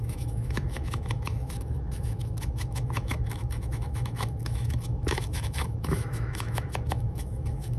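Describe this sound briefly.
Foam ink-blending tool dabbed and rubbed along the torn edges of a strip of old book-page paper, with the paper rustling in the hand: a quick, uneven run of small scratchy clicks and rustles.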